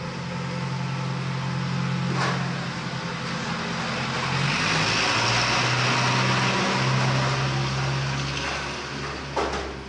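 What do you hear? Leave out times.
A motor vehicle's engine hum, stepping up and down in pitch, with a rush of noise that swells and fades as it passes, and a few sharp clicks.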